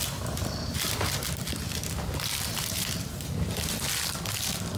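Soft rustling and crinkling in a few short bursts as kittens climb and shuffle about inside a plush banana-shaped cat bed.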